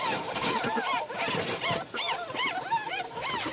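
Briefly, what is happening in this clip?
Ferrets squeaking in their nest box.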